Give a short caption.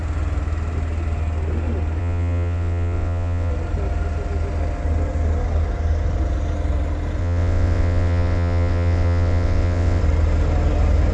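Vehicle engines idling at the roadside with steady street traffic noise.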